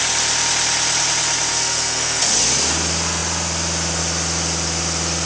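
Cherry picker's engine running steadily. About two and a half seconds in, its note drops lower and grows heavier, then holds, as it works the hydraulics to move the boom and basket.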